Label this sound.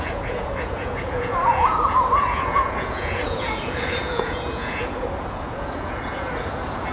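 duck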